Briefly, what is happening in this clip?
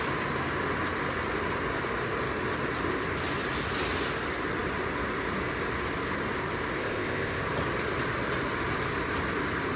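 Shopping-cart escalator running steadily as it carries a wire shopping cart, heard from inside the cart: a continuous mechanical rumble and rattle with a faint steady hum.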